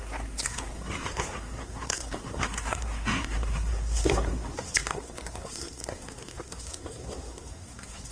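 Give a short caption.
Eating by hand: fingers mixing and squishing rice with curry on a steel plate, with chewing and small wet mouth sounds in between.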